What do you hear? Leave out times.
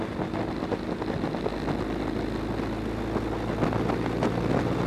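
Motorcycle engine running while riding, with wind noise on the microphone.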